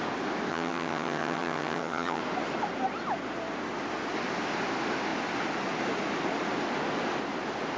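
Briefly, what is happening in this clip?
Ocean surf washing and breaking on a beach, a steady rushing noise with no pauses.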